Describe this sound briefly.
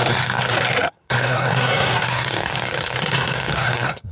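Scroll saw running and cutting a ring out of a glued stack of bubinga and ash segments: a steady motor hum under the buzz of the reciprocating blade in the wood.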